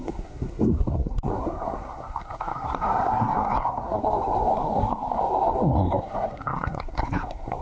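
Water sound picked up by a camera held underwater: muffled sloshing and gurgling bubbles, with a denser bubbling stretch from about one and a half to six and a half seconds in.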